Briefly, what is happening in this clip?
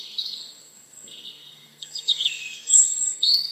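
Songbirds chirping and warbling in short, high phrases, with a few quick falling notes.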